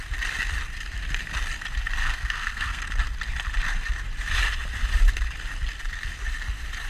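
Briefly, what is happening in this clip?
Skis scraping and hissing over packed snow on a downhill run, with wind rumbling on the camera microphone.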